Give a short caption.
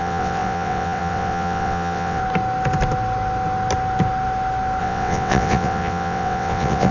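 Computer keyboard keys clicking in irregular runs as text is typed, over a steady background hum.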